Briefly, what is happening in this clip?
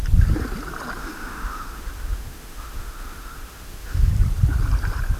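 Canoe paddle strokes through calm water.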